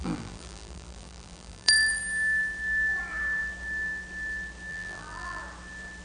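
A small meditation bell struck once about one and a half seconds in, its clear high tone ringing on and slowly fading with a wavering pulse. It marks the start of a guided meditation.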